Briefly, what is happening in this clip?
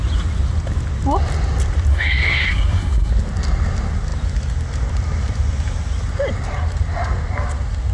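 Footsteps of a person and a small dog walking on an asphalt road: light, irregular clicks and scuffs over a steady low rumble.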